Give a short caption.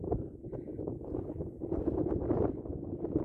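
German Shepherd dogs at play.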